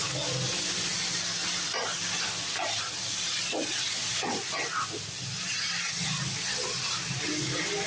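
Raw chicken pieces and masala sizzling in a nonstick kadai as they are sautéed, with a wooden spatula stirring and scraping through them; a handful of sharp spatula scrapes and knocks stand out in the middle.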